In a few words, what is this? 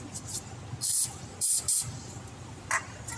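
spray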